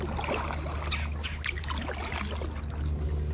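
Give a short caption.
Kayak being paddled on a lake: the paddle dipping and water splashing and lapping against the hull, over a steady low rumble.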